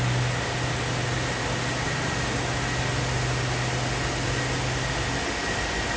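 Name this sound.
ventilation hum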